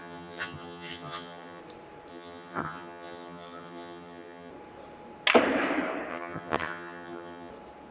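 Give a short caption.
Russian pyramid billiard balls clacking in a reverberant hall.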